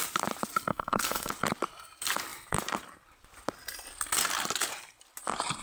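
Footsteps pushing through thick, dry undergrowth: irregular crackling and snapping of dry leaves, twigs and grass, with brief pauses.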